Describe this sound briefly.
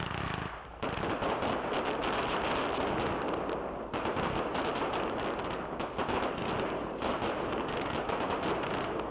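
Fireworks going off.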